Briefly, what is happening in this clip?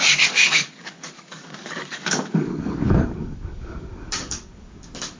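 A round wooden spear shaft being hand-sanded with rapid back-and-forth strokes.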